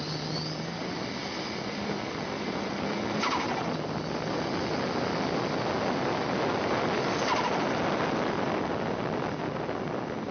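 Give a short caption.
In-car sound of a Ford Sierra RS Cosworth racing car at speed: its turbocharged four-cylinder engine running hard, the note rising and falling through the gears. Over the engine run heavy road and wind noise, a few rising whines, and about five sharp cracks spread through the stretch.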